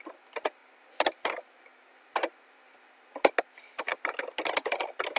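Laptop keyboard keystrokes picked up by the laptop's own microphone: a few separate key clicks at first, then a rapid run of typing from about three and a half seconds in.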